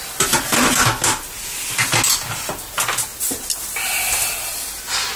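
Plastic lid of a Monsieur Cuisine Connect being fitted onto its stainless steel mixing bowl: a string of sharp plastic clicks and knocks, loudest about half a second in, as it is set down and locked in place. A brief faint steady hum follows about three and a half seconds in.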